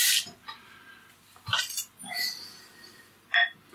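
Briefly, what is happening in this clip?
Short rustles and scrapes of hands handling baking paper on a kitchen counter.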